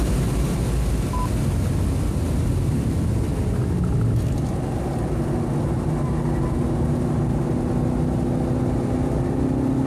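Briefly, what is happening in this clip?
2013 BMW M3's V8 engine heard from inside the cabin on track, its note climbing under acceleration and dropping as the car slows for corners, several times over. Steady road and wind noise runs underneath.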